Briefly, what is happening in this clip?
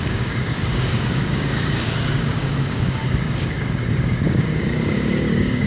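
Motorcycle and car engines in slow street traffic.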